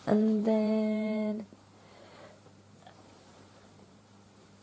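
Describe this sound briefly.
A woman humming to herself in short phrases, several ending on long held notes.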